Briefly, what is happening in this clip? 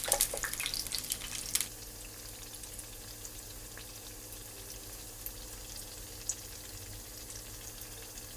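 Besan-battered potato slices deep-frying in hot oil.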